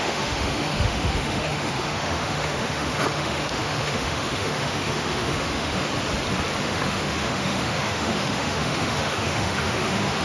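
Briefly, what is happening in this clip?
Small rocky forest creek rushing over stones and little cascades: a steady, even rush of running water.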